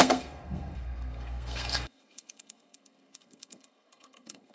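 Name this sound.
scooter jack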